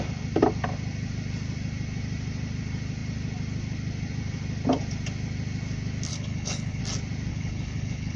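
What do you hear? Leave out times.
Hammer driving a nail into a timber rail.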